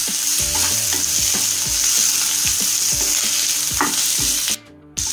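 Mixed vegetables sizzling in oil in a non-stick pan as a wooden spatula stirs and scrapes them in repeated strokes, sautéing with ginger-garlic paste. There is a sharper scrape about four seconds in, and the sizzle breaks off briefly near the end.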